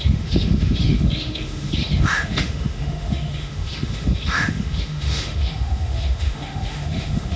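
Small birds chirping outdoors: a quick run of short, high chirps, about four a second, with a few louder calls mixed in, over a steady low rumble.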